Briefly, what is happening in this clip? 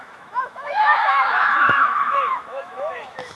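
Several voices shouting and calling at once across an open field, in bursts.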